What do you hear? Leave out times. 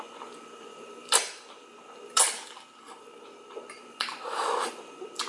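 Close-up eating sounds of cheesy instant ramen noodles: several short slurps with chewing, broken by a few sharp wet smacking clicks.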